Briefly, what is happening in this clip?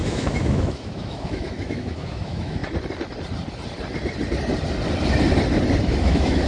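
Freight train cars rolling past close by: tank cars and boxcars rumbling along, their steel wheels clacking over the rail joints.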